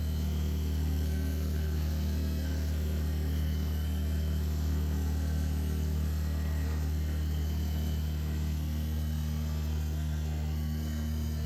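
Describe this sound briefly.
An engine or motor running steadily at one speed: a loud low hum that holds its pitch and level without change.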